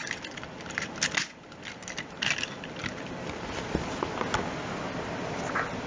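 Plastic clicks and knocks of Plarail toy train cars being handled and coupled together, the loudest a sharp click about one and a half seconds in. After that only a faint steady hiss.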